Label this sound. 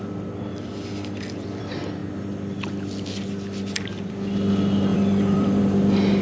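boat motor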